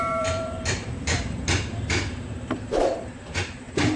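A ringing metal note dies away in the first second, followed by a run of light knocks and clicks about every half second as metal engine parts and tools are handled, with a sharper knock about three seconds in.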